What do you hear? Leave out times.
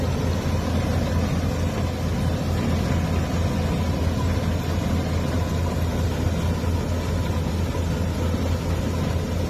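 Farm diesel engine running steadily at a constant speed, with a strong low hum.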